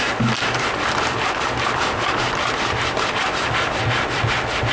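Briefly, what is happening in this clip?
An iron sliding back and forth over baking paper on Hama beads, a faint steady rubbing, with a couple of light knocks. It is the stage of ironing the plastic beads so that they melt and fuse together.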